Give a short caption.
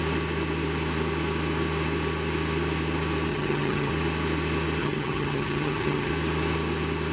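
Toro Reelmaster 5200-D's small diesel engine running at idle.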